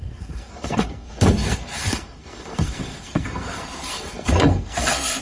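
Irregular knocks and rubbery scraping as the rubber floor mat in a VAZ-2107's trunk is handled and lifted. The sharpest knock comes about a second in.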